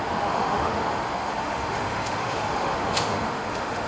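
Light metallic clicks of pliers squeezing a new horseshoe clip onto a drum brake's parking brake lever pin, with one sharper click about three seconds in, over a steady background hum.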